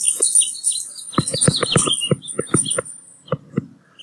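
Irregular light ticks and taps of a stylus on a tablet screen as figures are hand-written, with birds chirping faintly in the background.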